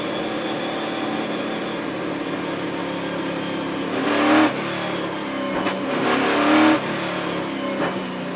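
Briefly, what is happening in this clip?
V8 engines of NASCAR Cup stock cars running at low caution pace behind the pace car, a steady engine drone that rises and falls slowly in pitch.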